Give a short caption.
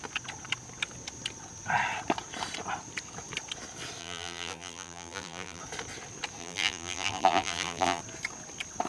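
Wet chewing and lip-smacking of people eating cooked snake meat with their fingers, a stream of short sharp smacks and clicks. A steady high-pitched drone of night insects runs underneath.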